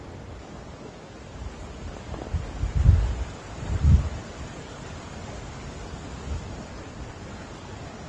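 Small forest creek running with a steady hiss, and two low rumbling bumps on the microphone about two and a half and three and a half seconds in.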